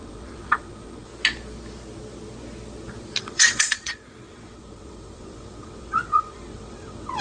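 Wooden ring-stacker toy knocking and clacking as a baby bangs it: a couple of light taps, then a sharp double clack about three and a half seconds in. Near the end comes a short, wavering high whine.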